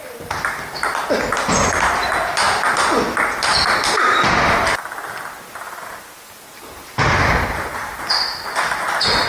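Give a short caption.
Table tennis rallies: a plastic ball struck by rubber-faced paddles and bouncing on the table, a quick run of sharp clicks.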